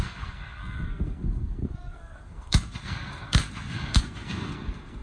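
Black-powder musket shots, heard at a distance: four sharp cracks, one just after the start and three in quick succession about three to four seconds in, with people's voices between them.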